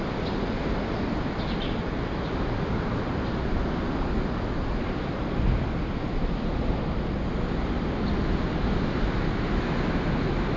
上多良部落, Taimali Township - Facing the sea
Road outside the station, Facing the sea, Bird cry, Traffic sound, early morning, Sound of the waves
Binaural recordings, Sony PCM D100+ Soundman OKM II
Taitung County, Taiwan, 14 April